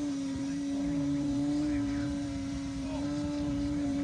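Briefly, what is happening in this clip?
Electric motor and propeller of an E-flite Turbo Timber RC plane in flight, a steady hum whose pitch wavers only slightly.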